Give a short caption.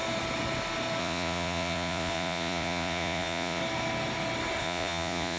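Deep freezer's refrigeration condensing unit running: a steady hum of the compressor and condenser fan motor.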